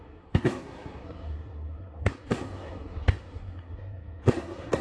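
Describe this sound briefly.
Aerial fireworks going off.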